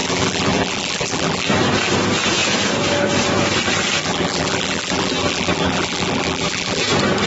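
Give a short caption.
Plastic cling film crinkling and a bamboo sushi mat clicking as hands roll and press a sushi roll: faint, irregular crackles throughout.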